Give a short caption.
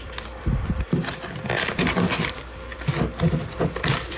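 A small cardboard trading-card box being handled and pried at with the fingers to get it open: irregular scrapes, taps and light rustles of thin card. The box is stubborn to open.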